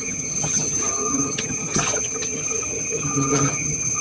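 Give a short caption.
Night chorus of insects, two steady high-pitched trills.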